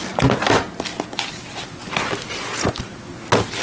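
Hardcover art books being handled on a wooden table: two knocks about half a second in, then a few lighter taps and rustles.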